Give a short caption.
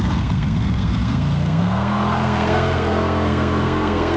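Formula Offroad buggy's V8 engine running at high revs.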